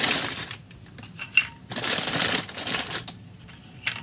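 Plastic packet of water crackers crinkling as it is handled and opened, in several bursts with quieter gaps between, and a brief sharp click about one and a half seconds in.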